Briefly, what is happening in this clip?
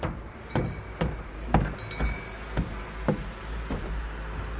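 Footsteps on weathered wooden stairs and wooden decking.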